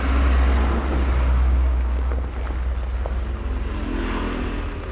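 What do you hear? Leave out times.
Industrial sewing machine with an under-table motor humming and stitching a cowhide leather jacket, with the leather rustling as it is turned and fed.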